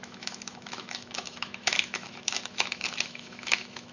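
Clear plastic sticker-pack sleeve crinkling as it is handled and the sticker sheets are slid out: irregular crackles, with a few louder ones about two and nearly four seconds in.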